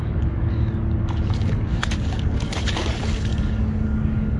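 A fish swirling and splashing at a soft-plastic lure on the water's surface: a short burst of splashing about two to three and a half seconds in, over a steady low rumble.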